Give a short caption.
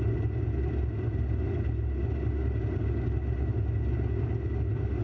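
Combine harvester heard close up at its header while cutting grain: a steady, loud machine drone with a thin, unchanging whine on top.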